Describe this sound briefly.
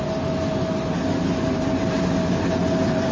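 M62 diesel locomotive's two-stroke V12 engine running as it approaches hauling a train of open coal wagons, growing steadily louder, with a steady whine throughout.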